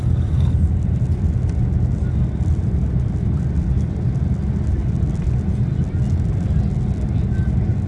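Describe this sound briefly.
Airliner's turbofan engines spooling up to takeoff power, heard inside the cabin.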